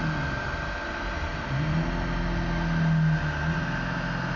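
Snapmaker J1 IDEX 3D printer printing its first layer: the stepper motors whine in tones that change pitch and start and stop as the print head moves, over a steady high fan whine.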